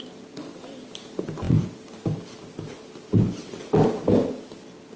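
Hands and feet thumping and slapping on a hardwood floor during a gymnastics floor move: about five impacts, the two loudest close together about four seconds in. Near the end comes a short vocal sound from the girl.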